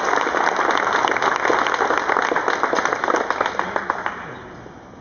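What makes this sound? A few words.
applause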